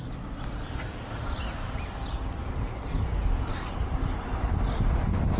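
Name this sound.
footsteps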